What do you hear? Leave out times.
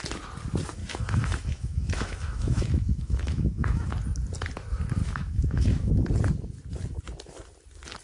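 Footsteps crunching on a frosty gravel and stony hiking path, an irregular stream of steps.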